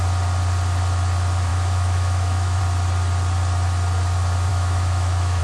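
Steady low electrical hum in a poor-quality stream recording, with fainter steady high tones above it and no other sound.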